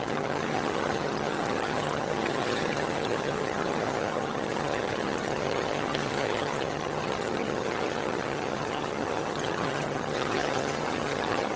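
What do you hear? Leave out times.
Steady rush of moving water, an even wash of noise without breaks.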